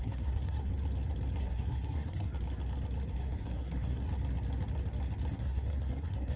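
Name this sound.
truck engine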